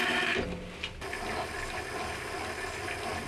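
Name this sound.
power tool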